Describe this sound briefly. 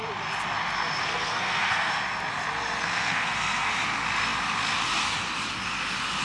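A propeller airplane's engine passing overhead.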